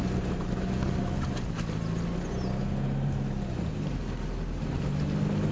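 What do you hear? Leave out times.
Car driving slowly along a rutted dirt track, heard from inside the cabin.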